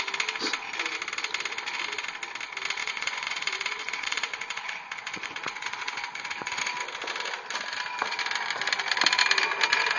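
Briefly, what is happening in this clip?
Battery-operated toy roach's vibration motor buzzing, its legs rattling very fast against a metal floor vent grille.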